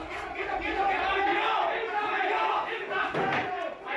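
Several men shouting commands at once, loud and overlapping: officers yelling as they burst into a house in a drug raid.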